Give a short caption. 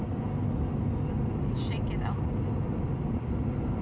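Steady road and engine noise inside a moving car's cabin, with a few snatches of quiet conversation.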